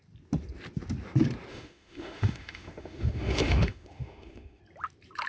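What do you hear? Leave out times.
A channel catfish being released by hand from a boat.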